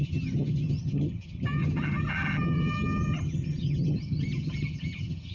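A rooster crowing once, a long held call starting a little under one and a half seconds in and lasting about a second and a half, followed by small birds chirping, over a low rumble of wind on the microphone.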